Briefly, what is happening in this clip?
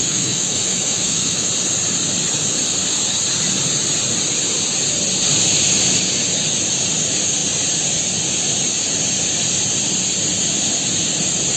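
Flood water rushing and churning as it pours through a dam's open radial spillway gates.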